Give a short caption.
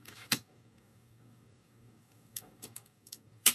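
Sewing tools and linen fabric being handled at a sewing machine.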